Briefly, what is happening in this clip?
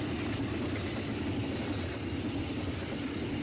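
A CC 203 diesel-electric locomotive hauling a passenger train approaches with a steadily growing engine rumble.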